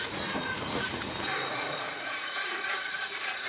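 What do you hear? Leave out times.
Sawmill machinery running with a dense, noisy clatter.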